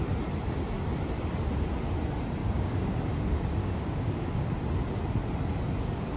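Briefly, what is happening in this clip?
Silt-laden floodwater rushing out through the open spillway gates of Pandoh Dam: a loud, steady rush of water with no let-up.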